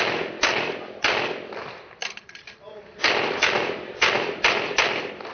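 Pistol shots fired in rapid strings, each crack followed by a short echo. Three shots come about half a second apart, then a pause of about two seconds with faint ticks, then about five more shots in quick succession.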